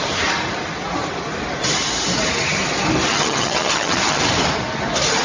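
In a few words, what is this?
production machinery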